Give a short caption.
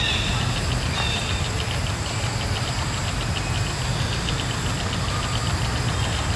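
Forest ambience: a high, rapidly pulsing trill that stops and starts over a steady low rumble.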